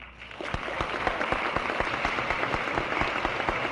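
Audience applauding, the clapping swelling in over the first half-second and then holding steady.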